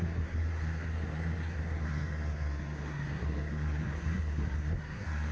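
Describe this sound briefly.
Isuzu Elf minibus's diesel engine working hard under load, loud, its pitch stepping up and down as it climbs.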